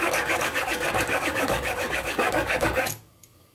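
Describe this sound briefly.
Chisel in a roller honing guide pushed back and forth on a fine diamond sharpening plate.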